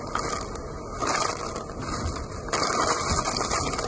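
Category 5 Hurricane Dorian's wind blowing hard, a steady rushing noise with driving rain. It swells into stronger gusts about a second in and again just under three seconds in.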